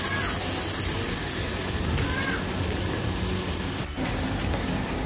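Fish sizzling in oil on a large flat griddle, a steady hiss, with faint chatter of other diners underneath. The sound cuts out for an instant about three and a half seconds in.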